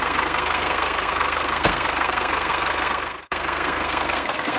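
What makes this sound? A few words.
tractor engine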